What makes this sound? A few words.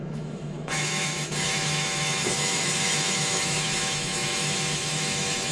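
TIG welder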